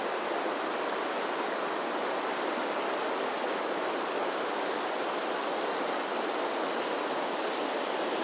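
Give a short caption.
Firehole River current rushing and rippling right beside the microphone, a steady wash of flowing water.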